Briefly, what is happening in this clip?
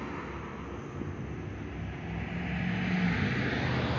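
Diesel engine of heavy demolition equipment running steadily.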